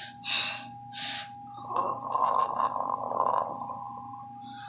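A person making snoring noises with the mouth for a sleeping toy: three short breathy puffs, then a longer rasping snore about two seconds in. A faint steady high tone sounds underneath.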